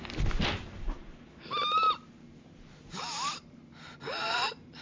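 A dull thump near the start, then three short, high-pitched, wheezy gasping whimpers from a person, about a second apart, their pitch wavering up and down.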